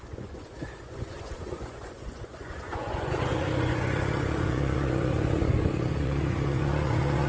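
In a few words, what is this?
scooter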